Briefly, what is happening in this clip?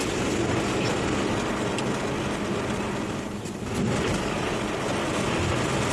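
Car interior noise while driving.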